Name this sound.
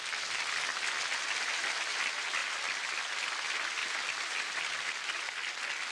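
crowd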